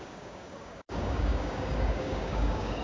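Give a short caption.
Steady background noise of a busy airport terminal.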